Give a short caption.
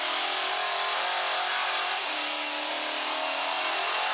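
Chevrolet square-body pickup's gas engine running at full throttle while pulling a weight-transfer sled, with a continuous loud engine note.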